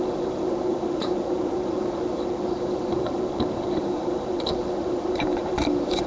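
A handful of small clicks and taps from handling the plastic parts and small LCD panel of a disassembled handheld screen, the sharpest about six seconds in, over a steady low hum.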